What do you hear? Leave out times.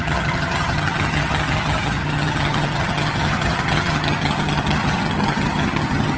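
A 2009 Harley-Davidson Sportster Nightster's 1200 cc air-cooled Evolution V-twin idling steadily through a Vance & Hines aftermarket exhaust.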